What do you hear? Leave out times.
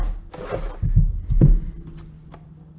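Gloved hands opening a cardboard box and handling the metal card tin inside: a run of irregular rustles, scrapes and light knocks.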